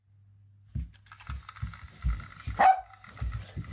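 A small dog barks once, sharply, near three seconds in, between soft low thuds of its paws bouncing on a rug as it play-bows at a toy train, with the faint whine of the battery-powered toy train's motor underneath.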